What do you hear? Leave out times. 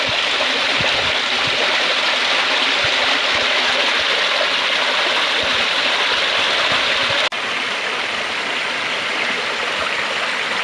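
A small rocky stream splashing over boulders in little cascades, a steady rush of water.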